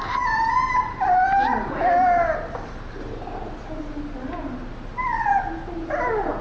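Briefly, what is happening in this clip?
Puppy whimpering and whining in a series of high calls that waver and slide down in pitch, with short pauses between them.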